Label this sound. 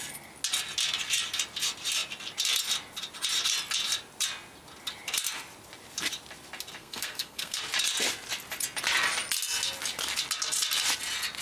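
tape measure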